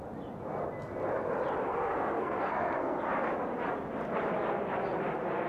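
Steady engine noise of an airplane in flight, growing a little louder about half a second in.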